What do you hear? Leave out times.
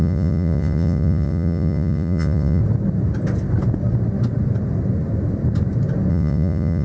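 Train running along the line, heard from inside the locomotive cab: a steady rumble and low hum with scattered clicks from the wheels on the track.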